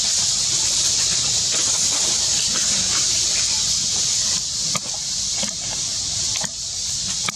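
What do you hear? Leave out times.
A steady, high-pitched buzzing hiss of a forest insect chorus.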